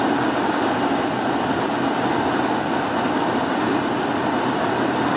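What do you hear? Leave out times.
Steady noise of a Volvo FM truck on the move, heard inside its cab: engine, tyre and wind noise blended into one even roar.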